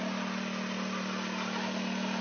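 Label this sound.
power weeder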